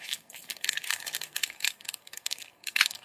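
Foil wrapper of a Pokémon trading-card booster pack crinkling and tearing as it is pulled open by hand: a dense run of irregular crackles, with a sharper crack about three seconds in.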